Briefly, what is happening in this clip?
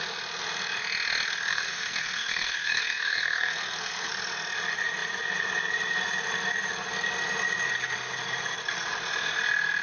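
Wood lathe spinning a long cylindrical wooden spindle blank while a hand-held turning chisel cuts along it: a steady scraping, shaving hiss of the tool on the wood.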